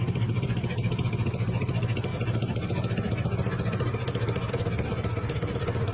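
Small fishing boat's engine running steadily with a fast, even chugging and a strong low hum.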